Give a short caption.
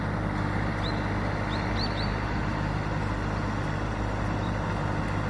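Steady low engine hum.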